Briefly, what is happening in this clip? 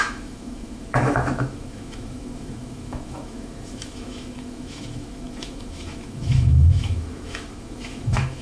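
Plastic deodorant stick handled in the hands.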